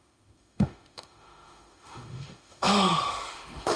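A single sharp knock about a second in, the loudest sound, followed by a lighter click. Near three seconds comes a short breathy vocal exhale with a slight falling pitch, and another sharp click comes just before the end.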